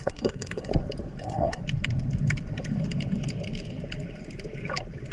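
Water heard underwater: a low churning rumble with many sharp clicks and crackles scattered through it, and a few short gurgles.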